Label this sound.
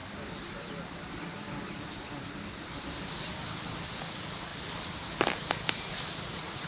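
insects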